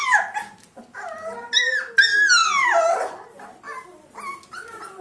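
Shetland sheepdog puppies whining and yipping: high-pitched cries that slide down in pitch, the longest about two to three seconds in, then fainter short ones.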